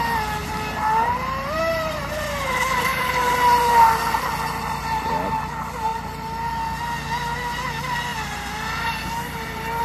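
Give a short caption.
WLtoys WL916 RC boat's Racerstar 4000kv brushless motor whining at speed on the water.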